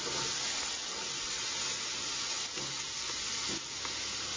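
Chopped onion and green bell pepper sizzling as they are tipped into a pot of hot, dark roux: a steady, loud hiss of the vegetables frying.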